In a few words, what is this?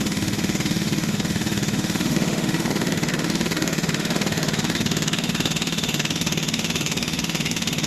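boat engine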